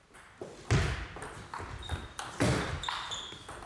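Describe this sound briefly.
Table tennis rally in a large hall: the ball clicking off bats and table in quick hits, with heavy thumps from the players' footwork on the floor.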